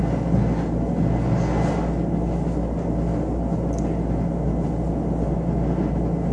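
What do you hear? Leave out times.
Steady low room hum with no speech and no distinct events.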